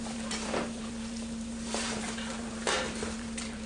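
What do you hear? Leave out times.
Mixed household garbage tumbling into a compactor hopper: plastic, bags and bits of debris clattering and knocking over a steady machine hum.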